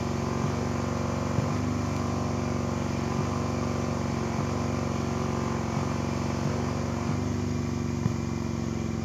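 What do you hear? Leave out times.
A homemade ATV's Mondial MCT 250cc single-cylinder four-stroke engine idles steadily.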